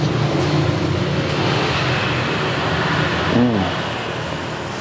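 A motor vehicle running on the road close by, its engine and road noise louder through the first few seconds and then easing off as it goes past.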